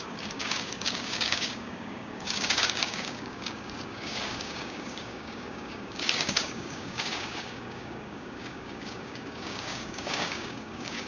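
Crumpled brown packing paper crinkling and rustling in irregular bursts as kittens pounce on it and scramble through it, the loudest bursts a little after two seconds in and about six seconds in.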